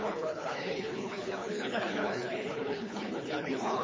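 Crowd chatter: many voices talking at once in an indistinct, steady murmur, the background of a crowded dance hall.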